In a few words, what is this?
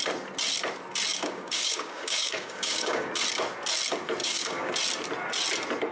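ratchet wrench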